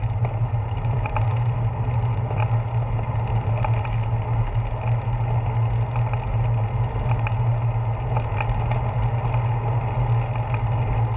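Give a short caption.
Steady low rumble and rush picked up by a handlebar-mounted GoPro Hero 4 on a moving bicycle: wind across the camera and road vibration carried through the handlebars as the bike rolls along a paved path.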